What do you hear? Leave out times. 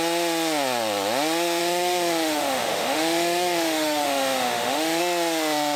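Stihl MS250 two-stroke chainsaw with a 16-inch bar and a normally tensioned chain, cutting through hard pin oak.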